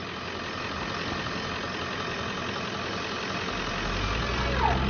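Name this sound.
truck engine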